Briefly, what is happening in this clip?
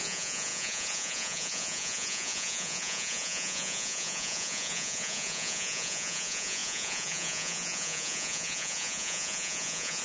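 Steady heavy rain, an even rush of falling water.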